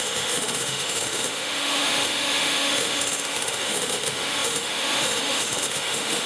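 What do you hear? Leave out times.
1980s Gorenje MGA M202 electric hand mixer (130 W) running steadily, its twin beaters whipping cream that has already thickened to soft whipped cream in a glass bowl. The motor's whir carries a dense, continuous crackle of fine ticks.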